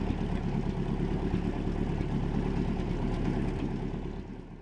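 Boat engine running steadily with a deep, even drone; it fades out near the end and then cuts off.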